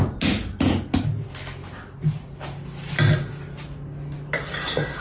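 Plastic cling film being pulled off its roll and handled over an enamel bowl, with sharp crinkles and clatters. Three come close together in the first second and another about three seconds in, with a softer rustle near the end.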